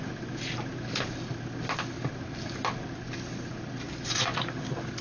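A few soft clicks and taps of sleeved trading cards being handled on a playmat, with a short rustle about four seconds in, over a faint steady hum.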